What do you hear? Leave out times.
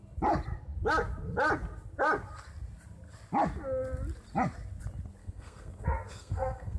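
Great Danes barking in short, repeated barks at irregular intervals.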